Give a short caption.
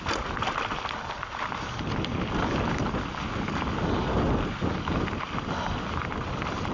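Wind buffeting the camera microphone on a fast mountain-bike descent, with tyres rumbling over a loose, rocky dirt trail and the bike rattling and knocking over bumps.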